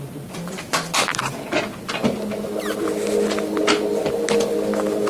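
A cat's paw pressing and batting against the recording phone, giving a quick cluster of loud bumps and scrapes about a second in, then lighter handling ticks. A steady held chord sets in about halfway through.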